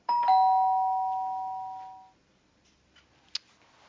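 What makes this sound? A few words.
doorbell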